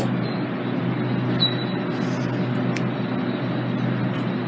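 Steady low hum and hiss of a GO Transit train standing idle at a station platform, with a few faint clicks.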